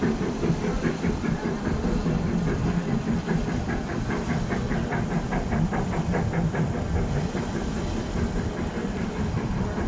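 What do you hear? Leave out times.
Narrow-gauge steam locomotive working, a fast even chuffing over a steady hiss.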